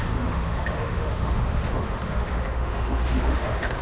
Utena, Lithuania, flooded river
after heavy rains during the last days our rivers are full of waters just like in springtime. 4 channels recording capturing the soundscape of the flooded river. 2 omnis and 2 hydrophones